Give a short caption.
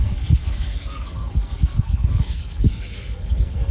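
Outdoor ambience.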